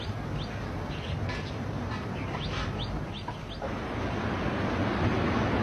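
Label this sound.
birds, river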